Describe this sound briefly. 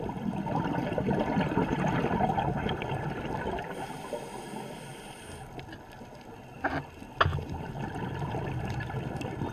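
Scuba breathing heard underwater.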